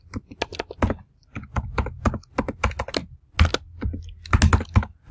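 Typing on a computer keyboard: an irregular run of key clicks as an email address is entered, with a few sharper keystrokes about three and a half and four and a half seconds in.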